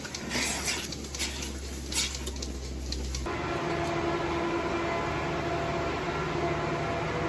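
Steady machinery hum of a milking parlour with scattered light clicks. About three and a half seconds in it changes suddenly to a different, slightly louder steady mechanical drone with a held tone.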